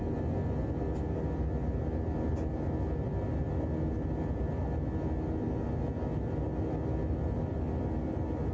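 Steady cabin noise of a twin-engine jet airliner in flight, heard inside the cabin: a loud, even rumble of engines and airflow, with a few faint steady hum tones over it.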